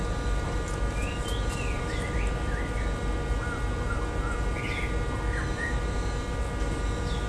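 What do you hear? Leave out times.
Small birds chirping in short, high, irregular calls, over a steady hum and a constant low rumble.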